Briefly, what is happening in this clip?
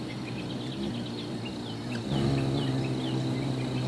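Ruby-throated hummingbirds' wings humming as they hover and jostle at a feeder.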